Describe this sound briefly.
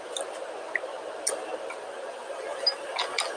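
Scattered small clicks and taps.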